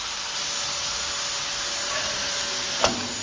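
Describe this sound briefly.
Semi-automatic wire folding labeling machine running with a steady hiss and a faint steady whine. Three sharp mechanical clicks break through.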